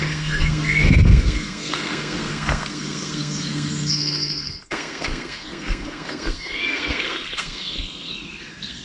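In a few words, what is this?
bird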